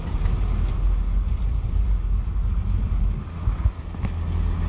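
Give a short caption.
Steady low rumble of wind on the microphone mixed with the engine drone and rushing wake of a fast passenger ferry under way.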